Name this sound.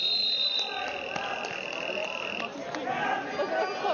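buzzer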